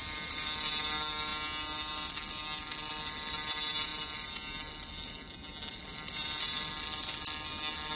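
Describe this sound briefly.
Handheld fiber laser cleaning head stripping rust from a steel bar: a steady electric buzz with a high hiss that swells and eases several times.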